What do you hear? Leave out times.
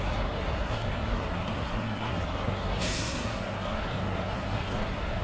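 Heavy truck engine running steadily under loud wind and road noise coming in through the open cab window.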